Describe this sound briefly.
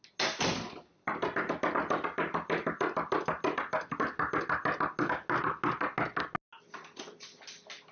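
An interior door shuts with a thud.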